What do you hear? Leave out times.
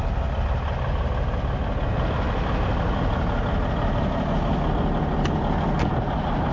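Freightliner road tractor's diesel engine idling steadily.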